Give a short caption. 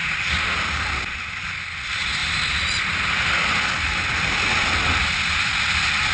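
Wind rushing and buffeting over an action camera's microphone during a fast speedriding descent.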